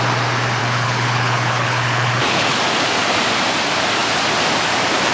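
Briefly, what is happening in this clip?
Ocean surf breaking and washing up a sandy beach, a loud steady rushing noise.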